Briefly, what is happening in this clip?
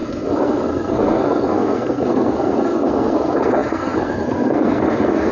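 A vehicle engine running on the move, under an uneven rushing noise that swells and dips.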